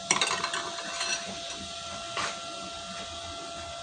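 Metal spoon stirring milk and cream in a glass bowl, clinking faintly against the glass a few times in the first second and a half, with one more tap about midway.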